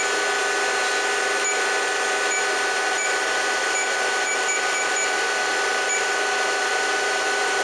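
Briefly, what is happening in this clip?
KIA CNC turning center running under power, a steady whine of several fixed tones with faint ticking.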